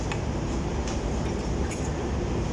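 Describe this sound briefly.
Steady low rumble of restaurant room noise, with a few faint clinks of a metal ladle and spoon against a glass soup bowl.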